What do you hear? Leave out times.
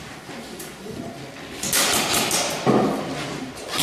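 Scattered sharp clacks and knocks of indoor airsoft play: airsoft guns firing and BBs striking the barrier panels.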